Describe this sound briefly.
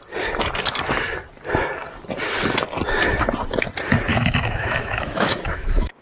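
Hiking boots scrambling up loose scree, stones crunching and clattering underfoot in an irregular run of steps.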